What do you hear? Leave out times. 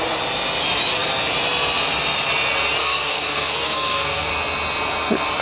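DWI DF32 micro quadcopter, a Cyma X5 clone, hovering and flying: the small motors and propellers whine steadily, the pitch wavering as it flies.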